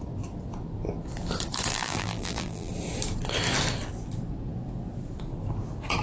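Thin clear plastic effect sheet crinkling as it is handled and flexed, in three short bursts of crackle; the loudest comes about one and a half seconds in and the last is brief, near the end.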